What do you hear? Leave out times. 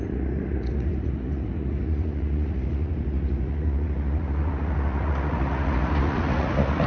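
Steady low rumble of motor vehicle engines.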